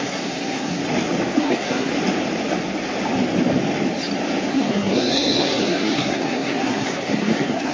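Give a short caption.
Sea waves washing against shore rocks, with wind on the microphone.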